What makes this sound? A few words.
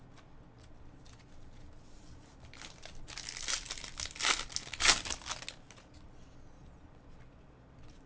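foil wrapper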